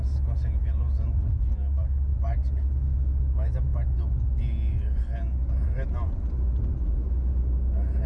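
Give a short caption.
Car cabin noise.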